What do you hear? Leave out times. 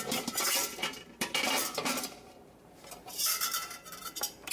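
Stainless steel bowl of a commercial planetary mixer being seated on its bowl arms and the wire whisk fitted onto the beater shaft: a run of metal clanks, scrapes and clinks in clusters.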